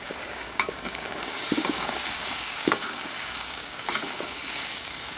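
Crocodile meat stir-frying in a wok: a faint sizzle, with a metal ladle scraping and knocking against the wok about six times as it is stirred.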